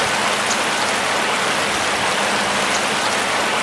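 Steady rush of a shallow river flowing over stones.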